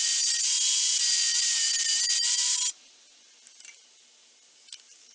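Angle grinder with a cutting disc cutting into steel plate: a steady high whine over a hiss, which stops abruptly about three seconds in. A few faint clicks follow.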